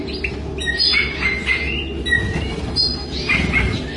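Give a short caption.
Small songbirds kept in an aviary chirping and twittering, many short calls overlapping in quick succession, over a steady low hum.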